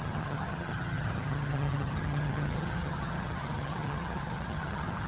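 Street traffic noise, with a motor vehicle driving past about half a second in, its engine note rising slightly.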